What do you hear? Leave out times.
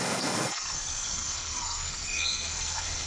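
Wild birds chirping and calling outdoors: short whistled notes and brief glides.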